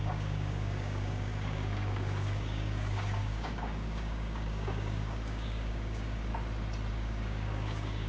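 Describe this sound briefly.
Mini excavator's diesel engine running steadily as it digs.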